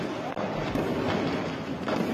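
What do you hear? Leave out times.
A steady hiss of water spraying.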